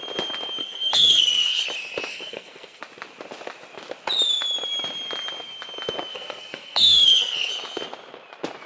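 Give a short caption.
Fireworks: several long whistles, each sliding slowly down in pitch after a sharp start.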